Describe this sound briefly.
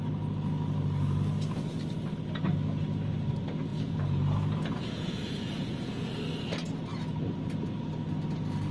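Heavy machine's engine running steadily, its low hum shifting in strength now and then.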